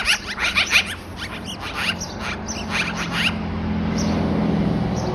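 Black-billed magpie chattering: a rapid run of harsh, raspy notes, about four a second, that stops about three and a half seconds in. A low steady hum then swells underneath.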